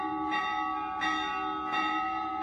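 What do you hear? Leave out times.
Temple bells rung without pause during a Hindu aarti.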